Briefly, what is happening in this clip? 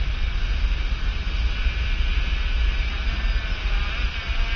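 Quadcopter with Sunnysky 2216 800kv brushless motors and Graupner 10x5 propellers buzzing steadily overhead as it hovers.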